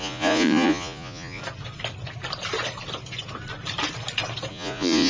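Water dripping and sloshing as it is scooped from a metal bucket with a plastic mug, with a short grunt about half a second in and a louder splash near the end.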